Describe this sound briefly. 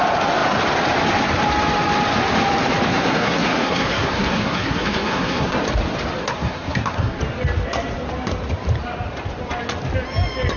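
Badminton rally in an indoor arena.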